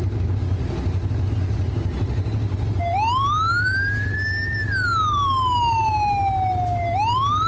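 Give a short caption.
New police-style siren horn on a 2006 Yamaha Mio Sporty scooter wailing in slow sweeps.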